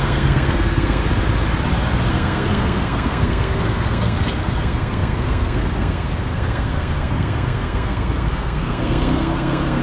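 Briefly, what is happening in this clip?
Street traffic noise: a steady low rumble of passing vehicles that swells and fades as they go by.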